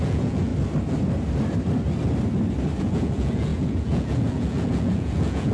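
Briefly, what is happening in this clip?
Loud, continuous street-parade drumming: many drums beaten in a fast, dense rhythm, so loud that the recording is saturated.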